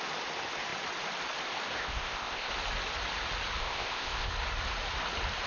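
Creek water rushing over rocks, a steady even hiss. A low rumble joins underneath about one and a half seconds in.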